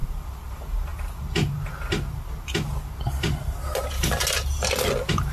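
Plastic model-kit sprue frames being handled, clicking and rattling lightly against each other in a string of faint, irregular clicks.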